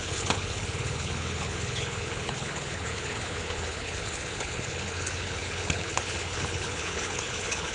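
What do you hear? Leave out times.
Food sizzling in a steel wok over a gas burner, with a few sharp metal clinks of the utensils against the wok. A low drone runs underneath.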